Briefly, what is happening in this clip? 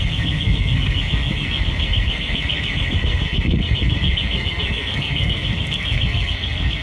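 An alarm ringing continuously: one steady, high, fast-fluttering ring that does not change, over a low rumble.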